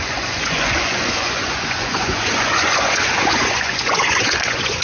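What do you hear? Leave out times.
Shallow sea water washing and lapping at the shoreline.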